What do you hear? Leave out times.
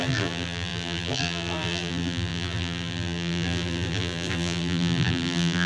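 Marinated catfish pieces sizzling in an aluminium pot as they are turned with chopsticks, with irregular sharp clicks of the chopsticks against the pot over a steady hiss.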